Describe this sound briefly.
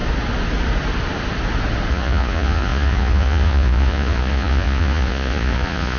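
City street traffic.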